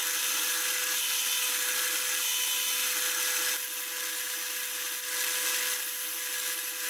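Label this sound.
metal lathe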